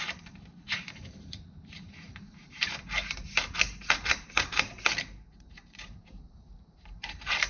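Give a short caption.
Plastic mast slugs clicking and rattling as they are pushed by hand through a 3D-printed mast gate in the mast's sail track. The clicks come in several quick runs.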